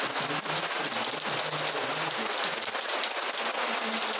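Heavy rain falling steadily on a clay-tile roof, a dense even hiss with many small sharp drop clicks.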